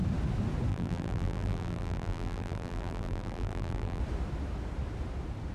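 Steady rush of a waterfall pouring into whitewater, a dense even noise that fades slowly toward the end.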